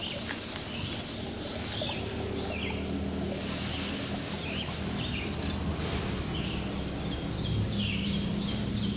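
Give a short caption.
Small birds chirping over and over in short calls, with a few sharp clicks and snaps from a knife cutting the plastic ties on a potted grape cutting.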